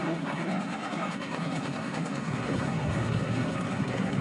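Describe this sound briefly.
Motorized rail cart running steadily along the track, its engine and wheels making a continuous loud clatter.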